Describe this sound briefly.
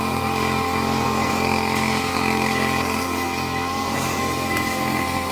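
Backpack brush cutter's small petrol engine running steadily at working speed while cutting grass, its pitch wavering slightly now and then under the load.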